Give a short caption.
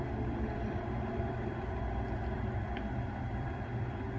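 Room tone: a steady low hum, with no other sound of note.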